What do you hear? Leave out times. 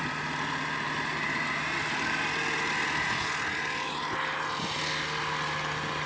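Kubota M6040SU tractor's diesel engine running steadily.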